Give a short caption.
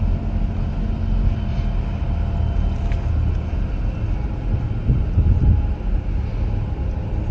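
Steady low rumble of engines across the harbour from the container ship, its tug and the port.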